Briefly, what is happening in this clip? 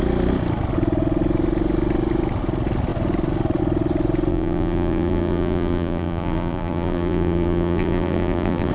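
Single-cylinder four-stroke dual-sport motorcycle engine running steadily as the bike rides along a trail, with the engine note shifting briefly a couple of times as the throttle changes.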